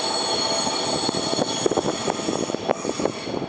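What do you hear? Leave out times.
Steel wheels of a slow-moving MTR engineering train squealing on a tight curve in the depot: several shrill high tones that shift and drop out briefly a few times, over the steady rumble of the train.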